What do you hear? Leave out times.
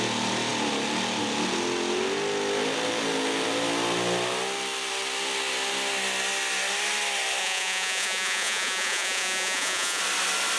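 Two-wheel-drive pulling truck's engine running hard at full throttle while it drags a weight-transfer sled down the track. Its pitch wavers up and down as the load changes.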